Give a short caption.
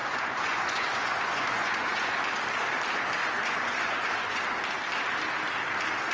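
Audience applauding.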